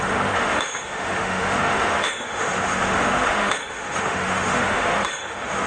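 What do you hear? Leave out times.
Homemade falling-anvil post driver, its 350–400 lb sand-filled pipe anvil dropping onto a pipe being driven into the ground.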